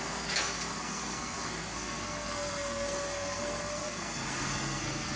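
Kobelco crawler crane's diesel engine running steadily under a hook lift, with a single sharp click about half a second in; the engine note shifts slightly near the end.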